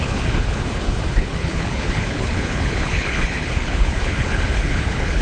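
Wind buffeting the microphone over the steady hiss of small waves washing on a shingle beach.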